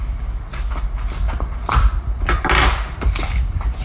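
Paper envelope being torn open and its contents handled: a few short rustles and crinkles, the loudest about three seconds in, over a low steady hum.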